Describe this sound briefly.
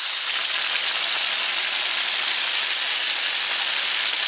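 3D-printed two-rotor rotary air engine driven by compressed air.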